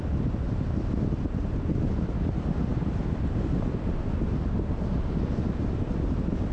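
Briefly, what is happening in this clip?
Steady rushing rumble of wind buffeting the microphone, heaviest in the low end.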